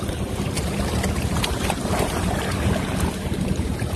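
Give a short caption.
Wind on the microphone and water lapping against shore rocks, over a steady low hum, with a few faint clicks scattered through.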